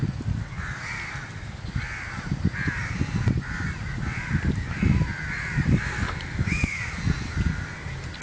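Crows cawing over and over, about a call every half second, with low thumps and rumble underneath and a sharp click near the end.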